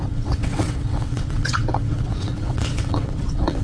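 A person eating nasi lemak: faint chewing and mouth sounds with a few small clicks, over a low steady hum.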